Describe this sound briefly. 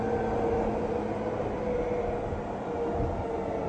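Running sound inside JR East E231-900 series motor car MoHa E231-901: wheels on the rails under a steady hum and whine from its Hitachi IGBT-VVVF traction inverter and motors.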